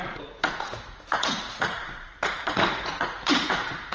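Table tennis rally: the ball striking the two rackets and bouncing on the table in a quick, even run of sharp clicks, about two a second.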